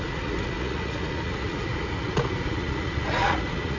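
Steady rushing hum of a fan with a faint high whine, broken by one light click about halfway through.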